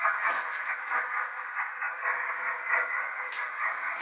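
Recorded underwater sonar audio playing from a sonar-room exhibit's loudspeaker: a thin, crackly hiss full of quick clicks and chirps, of the kind the sonar operators listened to, which is probably what it sounded like underwater.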